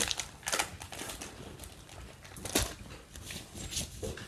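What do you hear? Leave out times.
Plastic wrapper of a Sweet Tarts Ropes candy pack crinkling and crackling in irregular bursts as it is handled and torn open.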